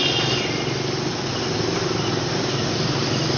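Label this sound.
vehicle engine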